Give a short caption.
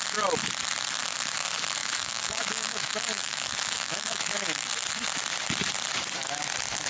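Black Cat Tropical Thunder consumer firework fountain burning.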